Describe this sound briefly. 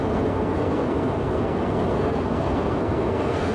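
Express train running at speed over a steel truss bridge: a loud, steady rumble of wheels on rails, heard close to the track.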